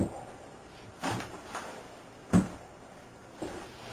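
A series of heavy thuds and bumps about a second apart, the loudest about two and a half seconds in.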